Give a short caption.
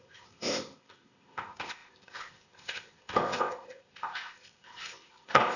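A man chewing mouthfuls of rice and chicken curry, with irregular wet smacks and clicks of the mouth.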